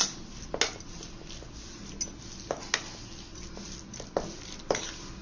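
A metal spoon stirring hung curd and chopped vegetables in a stainless steel bowl, clinking sharply and irregularly against the bowl's side several times.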